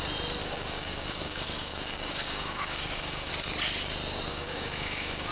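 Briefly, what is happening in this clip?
Rainforest ambience.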